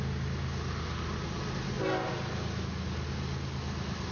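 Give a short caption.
BNSF freight train's diesel locomotive horn sounding the grade-crossing warning, long, long, short, long, over the drone of the approaching locomotive engines. The engine drone grows louder after the fourth blast.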